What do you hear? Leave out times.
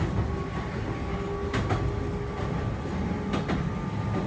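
Interior of a Wakayama Electric Railway 2270-series electric railcar under way: the traction motors whine in two tones that climb steadily in pitch as the train picks up speed, over a low running rumble.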